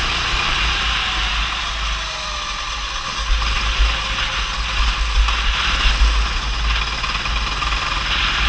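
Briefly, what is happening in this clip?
Go-kart engine running as the kart laps, its pitch rising and falling with the throttle through the corners, over a broad hiss that swells and fades and a heavy low rumble of wind buffeting the onboard camera's microphone.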